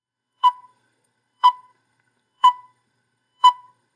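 Film-leader countdown beeps: four short beeps of the same pitch, one each second, each starting sharply and fading quickly.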